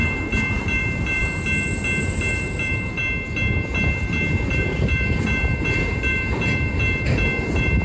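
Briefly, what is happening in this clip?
Freight train of autorack cars rolling past: a continuous rumble and rattle of steel wheels on the rails, with a steady high ringing of several pitches held above it.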